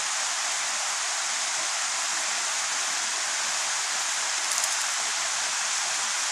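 Steady rush of flowing water from a waterfall or stream, with a brief faint rattle about four and a half seconds in.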